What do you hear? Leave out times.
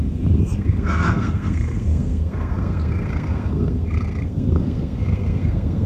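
Domestic cat purring close up, a faint, low continuous rumble.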